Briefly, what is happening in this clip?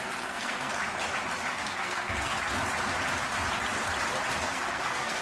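Audience applauding.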